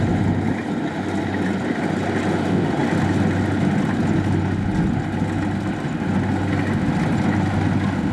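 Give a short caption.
Kubota DC-70 rice combine harvester's diesel engine and threshing machinery running steadily while harvesting, a loud mechanical drone with a deep hum.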